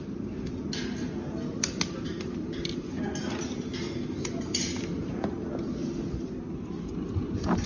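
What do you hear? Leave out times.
Hoof nippers and a hoof knife cutting and paring a pony's dry, hard, overgrown hoof horn.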